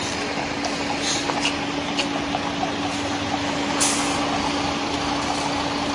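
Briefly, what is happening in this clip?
A double-decker sightseeing bus driving slowly past at close range, its engine giving a steady hum.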